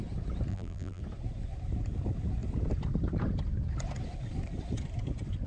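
Wind buffeting the microphone: a steady low rumble that eases off shortly before the end, with a few light ticks around the middle.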